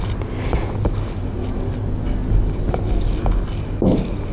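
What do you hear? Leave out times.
A metal spoon placing mashed potato filling on a thin sheet of rolled dough: a few faint taps.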